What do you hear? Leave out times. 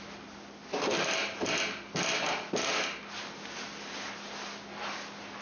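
A handsaw cutting through a 6x6 white pine timber.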